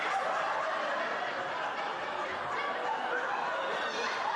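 Audience laughing together, a dense, sustained wave of laughter from many people.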